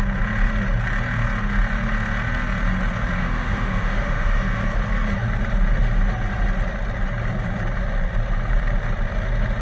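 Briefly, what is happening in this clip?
Speedcar engine at racing speed, heard close up from an onboard camera behind the driver. It runs loud and continuously.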